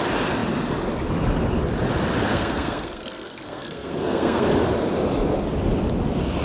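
Sea waves surging in twice, with a lull between, and wind buffeting the microphone.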